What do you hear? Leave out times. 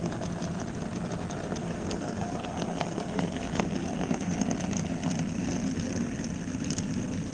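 N-scale model train running on the layout track: a steady motor hum with fine, rapid clicking of the wheels on the rails.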